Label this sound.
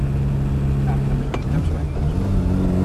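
car engine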